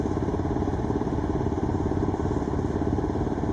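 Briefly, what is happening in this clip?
A heavy engine, as of a truck crane's diesel, running steadily at an even speed.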